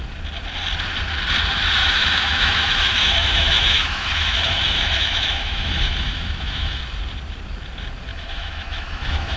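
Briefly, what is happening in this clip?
Skis hissing and scraping over packed snow on a downhill run, swelling and fading with the turns, over a low rumble of wind buffeting a GoPro microphone.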